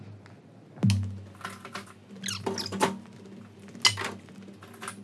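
Split firewood being set into the steel firebox of a Longwood wood furnace: a dull thud about a second in, then scattered knocks and short scrapes of logs against the metal, the sharpest about four seconds in.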